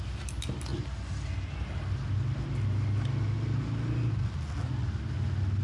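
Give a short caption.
Tip of a metallic paint marker scratching faintly on paper as strokes are drawn, with a few small ticks, over a steady low background rumble.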